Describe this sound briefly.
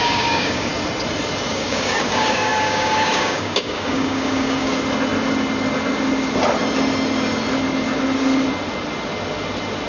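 Screen PTR8100 computer-to-plate platesetter running.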